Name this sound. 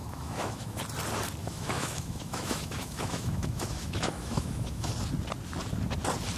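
footsteps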